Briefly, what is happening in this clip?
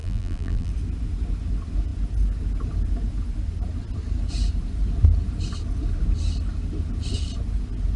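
Steady low rumble of wind buffeting the microphone on a small boat at sea.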